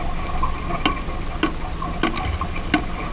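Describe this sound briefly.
Steady sea and hull noise on a small fishing boat drifting on open water.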